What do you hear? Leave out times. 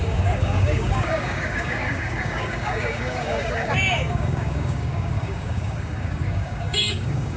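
Street crowd ambience: many people's voices chattering over a steady low rumble of traffic.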